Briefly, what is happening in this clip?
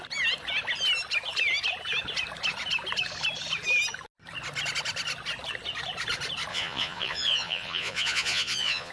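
Grey-cheeked bulbuls (cucak jenggot) calling in a dense, continuous chatter of quick, high notes, played as bird-trapping lure audio.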